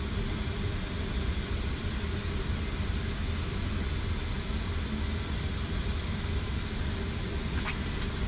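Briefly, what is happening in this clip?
Steady flight-deck noise of an Airbus A330-200 taxiing in at idle thrust.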